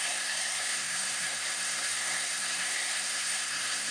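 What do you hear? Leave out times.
Sawmill band saw running and cutting through timber: a steady, high-pitched hiss of blade through wood with a thin, even whine.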